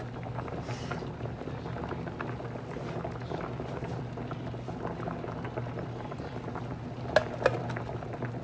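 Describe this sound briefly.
A pot of mini potatoes at a rolling boil, bubbling steadily.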